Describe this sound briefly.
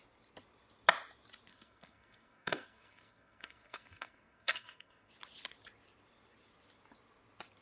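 Trading cards and their packaging being handled on a table: scattered sharp clicks and taps over soft rustling.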